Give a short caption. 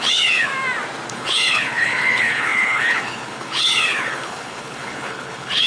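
Young calico cat meowing repeatedly, about a dozen high-pitched meows that each rise and fall, a few of them drawn out longer.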